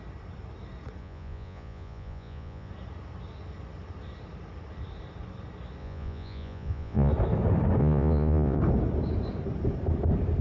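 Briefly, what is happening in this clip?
Thunder.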